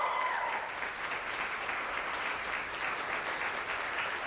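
Audience applauding, a dense steady clatter of many hands clapping. A single high held call rides over the clapping and stops within the first second.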